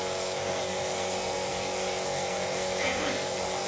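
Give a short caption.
A small electric motor runs steadily at one unchanging pitch, a hum made of several tones.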